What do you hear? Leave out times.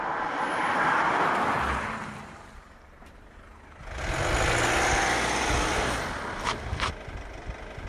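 A car approaching and driving past.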